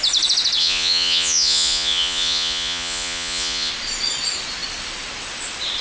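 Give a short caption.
Birds singing: many short high chirps, quick trills and curving whistles, one after another, over a faint hiss.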